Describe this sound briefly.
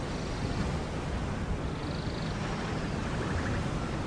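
A steady, dense rushing noise, heaviest in the low end.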